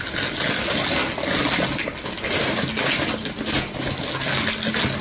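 Crinkling and rustling of a cereal box's plastic inner bag being pulled open by hand, with one sharp snap about three and a half seconds in.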